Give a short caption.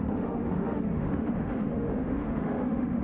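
Fighter jet passing overhead.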